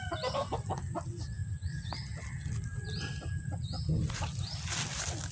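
Chickens clucking faintly, with short high calls repeating every half second to second.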